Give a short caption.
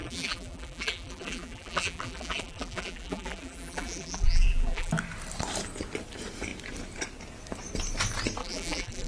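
Close-up chewing of a mouthful of egg paratha: soft, irregular wet mouth clicks and smacks.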